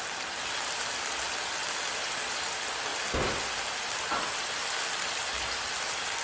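Oil sizzling steadily as food deep-fries in a pot. A sharp knock comes about three seconds in, and a softer one about a second later.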